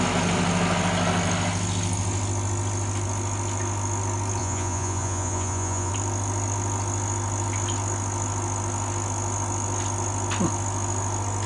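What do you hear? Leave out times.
BRUMAS BrauEule III brewing machine switching on and running with a steady electric hum.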